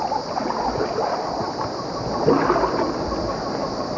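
Rustling, swishing and shuffling of an African elephant herd moving and grazing through tall floodplain grass, with scattered small knocks, under a steady high hiss.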